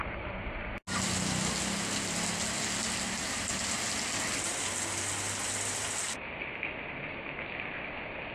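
Heavy rain pouring onto a paved yard, a steady hiss. It cuts out for an instant about half a second in, then comes back louder and brighter until about six seconds in, when it settles back to its earlier level.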